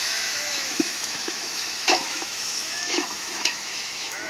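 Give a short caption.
Mutton frying and sizzling with fried onions in a large steel pot over a wood fire, turned over by hand, with scattered sharp clinks of metal against the pot.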